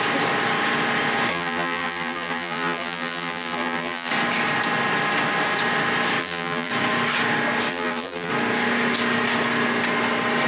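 Steady background hum, with faint rubbing, scuffing and light clicks of a rubber seal being pressed by hand into the channel along the top of a side-by-side's door frame. A sharper click about eight seconds in and a louder brief rustle near the end.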